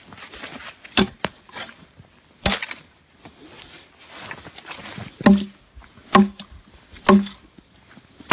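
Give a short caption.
Hatchet chopping into a tree trunk in sharp, loud, wooden whacks.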